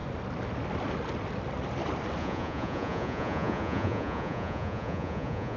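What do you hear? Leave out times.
Sea surf breaking and washing against shoreline rocks, with wind on the microphone; a steady rushing that swells louder now and then as waves come in.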